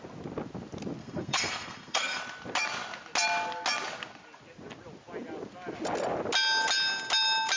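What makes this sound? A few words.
gunshots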